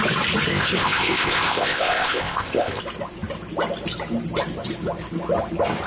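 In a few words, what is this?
water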